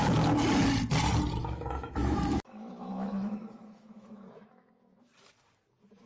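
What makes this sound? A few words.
lion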